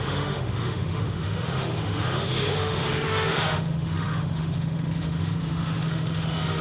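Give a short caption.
Off-road racing buggy's engine running and revving, its pitch rising and falling repeatedly over a steady low drone.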